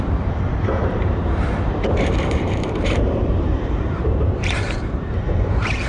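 Baitcaster fishing reel being cranked in against a hooked barramundi, under a steady low rumble. Short rasping bursts sound now and then, most densely about two to three seconds in.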